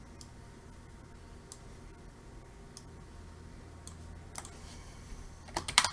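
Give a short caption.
Computer keyboard typing and mouse clicks: scattered single clicks.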